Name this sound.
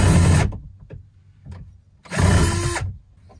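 cordless drill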